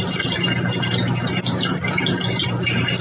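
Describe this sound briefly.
Water falling and splashing into an aquarium: a continuous fine trickle made of many small drips and splashes, over a steady low hum.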